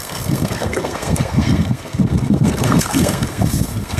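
Wind buffeting the microphone in uneven gusts over water lapping against the side of a small boat.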